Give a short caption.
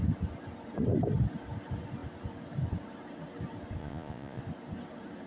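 Steady low hum of a ship's engines and machinery, overlaid by irregular low rumbling gusts of wind buffeting the microphone on the open deck.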